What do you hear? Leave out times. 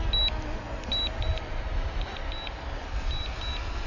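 DJI Mini 2 remote controller beeping its return-to-home alert.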